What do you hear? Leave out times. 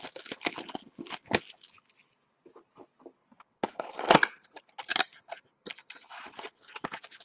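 A 2013 Topps Finest Football hobby box being opened and its foil card packs pulled out and handled: bouts of tearing and crinkling with short pauses, and a few sharp knocks of the box on the table.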